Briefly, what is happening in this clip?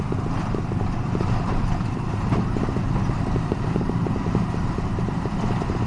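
Motorcycle engine running steadily as the bike rides along the road, with low rumble on the microphone.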